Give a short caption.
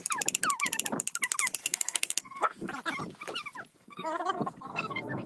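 Short, whining animal calls that rise and fall in pitch.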